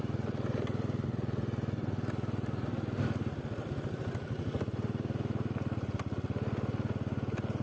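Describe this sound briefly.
Motor scooter ridden along a rough dirt track: the engine's steady drone.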